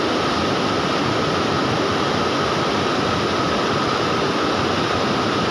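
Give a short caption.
Water pouring over a river dam spillway, a steady rushing with a steady high tone running through it.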